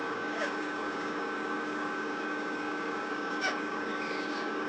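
Steady, even mechanical hum of a running household appliance, with two faint, brief squeaks falling in pitch about half a second and three and a half seconds in.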